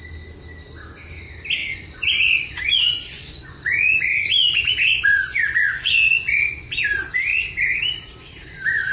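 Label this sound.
birds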